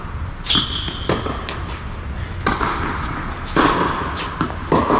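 Tennis rally on an indoor hard court: sharp pops of the ball off racket strings and bounces on the court, about five in all and roughly a second apart, the loudest near the end. A brief shoe squeak comes about a second in.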